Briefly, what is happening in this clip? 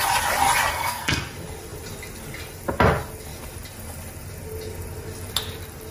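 Wooden spatula stirring and scraping around a granite-coated frying pan of foaming melted butter, which sizzles.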